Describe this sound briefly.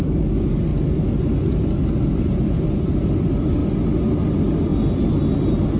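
Cabin noise over the wing of a Boeing 737-800: the CFM56 turbofan engines and rushing air make a loud, steady low rumble.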